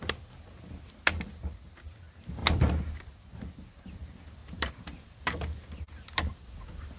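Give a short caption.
Sharp, irregular plastic clicks and snaps as the snap-in screen bezel of a Dell Inspiron 15 7567 is pried off the lid by hand and its retaining tabs pop free. Dull knocks and thumps come in between from the laptop being handled on the table.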